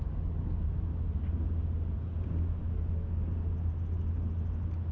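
Outdoor ambience dominated by a steady low rumble, with a few faint high ticks about four seconds in.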